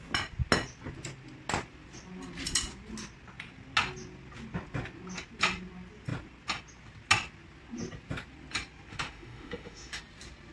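Steel bar clinking and knocking against metal at a car's front wheel: a string of irregular sharp metallic clinks, loudest about seven seconds in.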